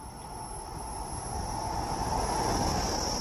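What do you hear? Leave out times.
An NJ Transit commuter train led by a Bombardier ALP46 electric locomotive, hauling multilevel cars, approaches and passes close at speed.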